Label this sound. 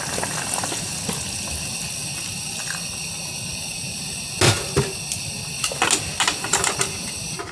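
frying pan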